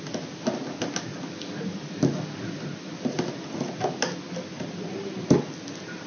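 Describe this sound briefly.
Small irregular clicks and taps of fingers stretching rubber loom bands over the pegs of a plastic bracelet loom, with a few louder ones.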